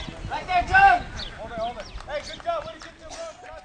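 Voices of several people talking and calling out across an open softball field, the words unclear; the voices fade out near the end.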